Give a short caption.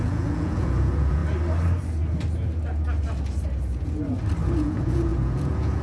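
Leyland Panther single-decker bus's diesel engine pulling steadily as the bus drives along, heard inside the saloon.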